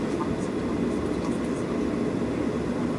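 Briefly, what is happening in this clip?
Cabin noise inside a Boeing 737-700 by the wing: the CFM56-7B jet engines and airframe make a steady low rumble, with a few faint light rattles now and then.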